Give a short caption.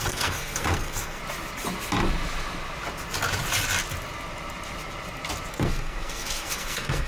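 Wooden under-sink cabinet doors being opened and bottles and cleaning supplies inside being handled and shifted: scattered knocks and clicks.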